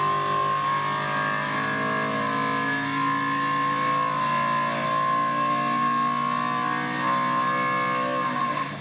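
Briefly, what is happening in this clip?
Isuzu G180 four-cylinder race engine at full throttle under load on an engine dynamometer during a power run, its pitch climbing steadily as the revs rise to over 7,300 rpm.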